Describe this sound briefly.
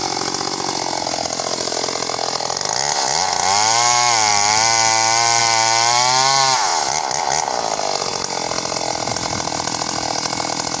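Stihl MS 381 two-stroke chainsaw cutting into a kapok trunk, running hard under load.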